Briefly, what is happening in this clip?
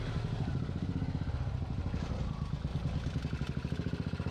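Off-road jeep's engine running under load on a steep climb, a steady pulsing firing rhythm.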